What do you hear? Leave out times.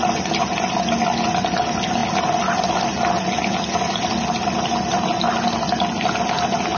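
Tap water running steadily into a sink, with occasional short clicks over it.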